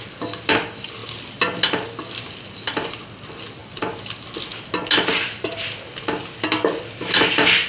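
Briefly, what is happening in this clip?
Spatula stirring pieces of ash gourd frying in oil and spices in a metal pan, with irregular scrapes and knocks against the metal over a sizzle.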